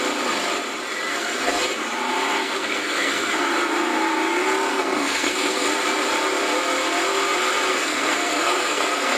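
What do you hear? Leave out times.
A 4x4 mud-bog truck's engine revving hard in the mud pit, its pitch rising and falling again and again.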